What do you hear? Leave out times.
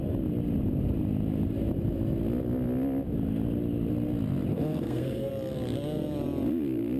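Motocross bike engine heard from on the bike, revving hard: its pitch climbs and falls again and again as the throttle opens and shuts through the track.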